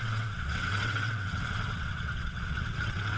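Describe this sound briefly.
Mud truck's engine revving up and down again and again as its tyres churn through a mud pit.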